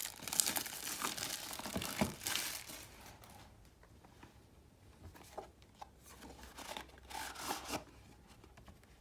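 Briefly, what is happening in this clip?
Small cardboard box being opened: a hobby knife slits its seal.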